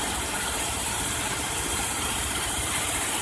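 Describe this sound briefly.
Steady machine noise: a low running hum under a constant high-pitched hiss, with no separate strokes or clicks standing out.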